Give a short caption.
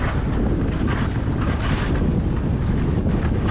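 Wind buffeting an action camera's microphone during a descent of a ski run.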